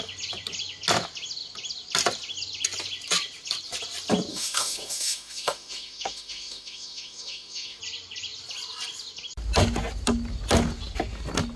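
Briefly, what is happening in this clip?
Machete chopping and trimming a bamboo pole.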